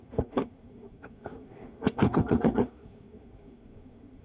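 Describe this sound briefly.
A black Ogye chicken pecking at apple pieces: runs of sharp beak taps.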